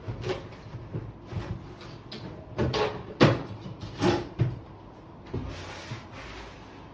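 An empty cardboard box being picked up, slid and set down on a table: a run of light bumps and scrapes, the loudest about three seconds in.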